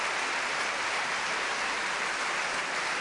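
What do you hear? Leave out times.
Large theatre audience applauding steadily, a dense, even clapping.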